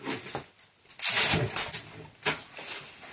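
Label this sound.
tape measure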